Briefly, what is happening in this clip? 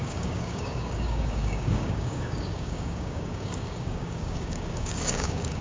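Dry fallen leaves crackling and rustling as a cat shifts about in them.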